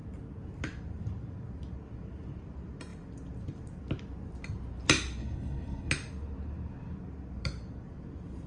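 Metal spoon clinking and scraping against a white ceramic plate while mixing fried rice: about eight separate clinks, the two loudest coming a second apart just past the middle, each with a brief ring.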